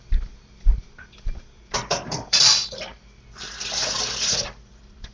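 A few soft thumps, then a quick cluster of knocks and clatter, then a kitchen tap running for about a second.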